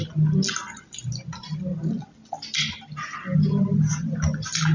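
People eating rice with their hands: chewing and wet mouth clicks, with soft squishing as fingers mix rice on steel plates.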